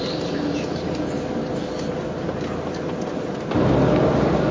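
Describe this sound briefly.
Low, steady rumble of a moving tour bus heard from inside the cabin, with a faint steady hum.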